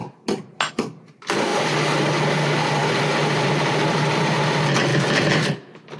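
A few short clicks and knocks, then an electric kitchen blending appliance runs steadily for about four seconds with a constant low hum, mixing thick black bean brownie batter after a splash of added water, and stops.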